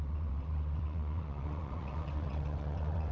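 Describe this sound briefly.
An airplane passing overhead.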